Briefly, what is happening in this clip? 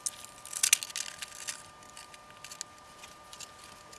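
Light handling noises of a thin plastic canopy and cockpit tub being fitted together and glued: scattered small clicks, taps and brief rustles.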